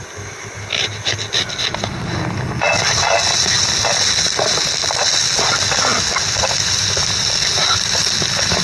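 A few knife cuts through a spring onion on a plastic lid. About three seconds in, sliced spring onion starts frying in a small camping pan, with a steady sizzle and crackle.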